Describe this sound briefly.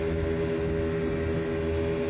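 Motorboat engine running steadily as the boat cruises, a constant drone.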